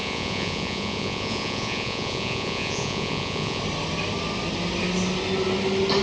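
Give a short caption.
Inside a Queensland Rail SMU 260 electric multiple unit getting under way.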